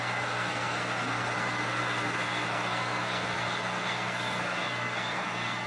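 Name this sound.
heat gun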